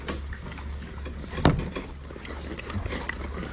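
Metal clattering and knocking from the fittings of a calf pen as the calves move about, over a steady low hum, with a louder thump about one and a half seconds in.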